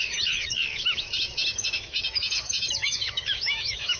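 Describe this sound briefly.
Outdoor natural soundscape fading in: many small birds chirping and singing over one another.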